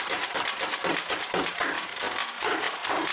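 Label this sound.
dart blaster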